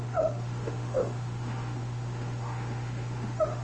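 Four-week-old puppies giving a few short, high squeaks and whimpers while feeding from a bowl, over a steady low hum.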